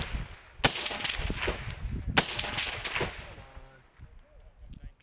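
Two rifle shots about a second and a half apart, each trailing off in echo.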